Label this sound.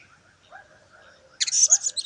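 hanging parrot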